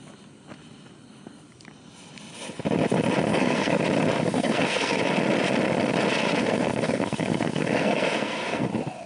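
Firework fountain from a compound fountain cake starts about two and a half seconds in and sprays sparks with a loud, steady hissing rush for about six seconds, then dies away.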